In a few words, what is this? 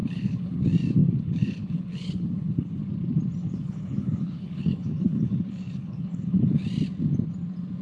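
bird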